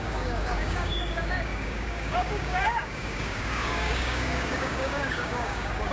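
Crowd of many people talking and calling out over one another, a dense babble of voices with no single speaker clear. A steady low rumble of traffic runs underneath.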